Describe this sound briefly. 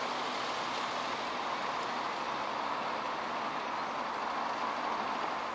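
Buses running and pulling past.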